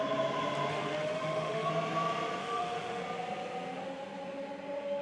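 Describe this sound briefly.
ScotRail electric multiple-unit train pulling out of the station. Its traction motors whine in several tones that rise slowly in pitch as it picks up speed.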